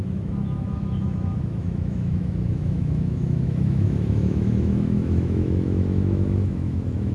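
Low rumble of a nearby motor vehicle's engine running, its pitch climbing gently through the middle and easing off near the end.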